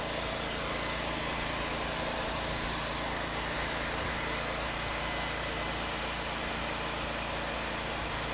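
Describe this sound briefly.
Pressure washer's gas engine running steadily under load, with a steady hiss of water spraying from the wand.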